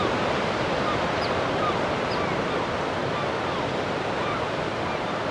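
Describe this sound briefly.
Surf washing and breaking on a reef shore as a steady rush.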